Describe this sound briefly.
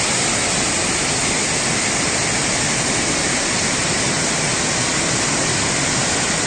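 Waterfall cascading over rock ledges: a loud, steady rush of falling water.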